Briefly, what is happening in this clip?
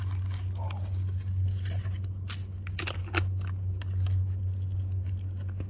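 Wooden fork breaking and tearing through the flaky phyllo layers of baklava and scraping the cardboard box.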